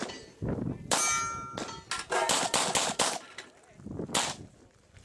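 A string of pistol shots at an uneven pace, several in quick succession, with a last shot about four seconds in. One shot, about half a second in, is followed by a ringing metallic clang.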